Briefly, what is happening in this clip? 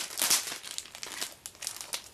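Clear plastic packaging bags crinkling and rustling on and off as small toy parts are handled and taken out of them.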